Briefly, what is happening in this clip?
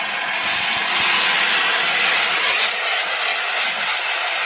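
Two portable fire extinguishers discharging through their hoses onto a small fire.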